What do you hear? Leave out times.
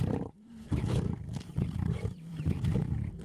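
Male lions growling over a carcass while they feed.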